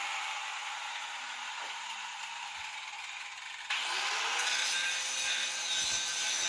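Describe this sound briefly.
Angle grinder with a cut-off wheel running.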